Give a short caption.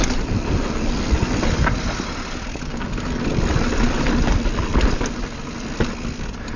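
Mountain bike riding fast down a dirt singletrack: steady wind rumble on the microphone and tyre noise on dirt, with the bike rattling and clicking over bumps.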